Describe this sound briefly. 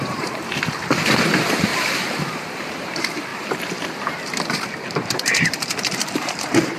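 Sea water lapping against the side of a wooden boat, with wind on the microphone and scattered small splashes and drips of water from a wet dog climbing aboard.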